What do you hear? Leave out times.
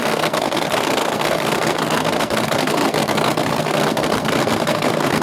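Supercharged nitromethane-burning AA/FA fuel altered drag racing engine idling on open exhaust headers, a rapid, steady crackling cackle.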